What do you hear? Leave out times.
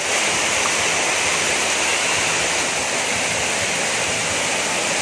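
Steady rushing of a shallow stream flowing over rocks.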